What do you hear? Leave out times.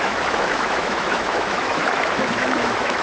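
Shallow river running steadily over stones in a riffle.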